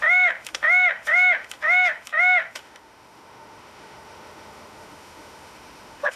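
Squawkers McCaw FurReal toy parrot's speaker playing parrot squawks: five short, identical calls, evenly spaced about half a second apart, then a quicker run of squawks starting near the end.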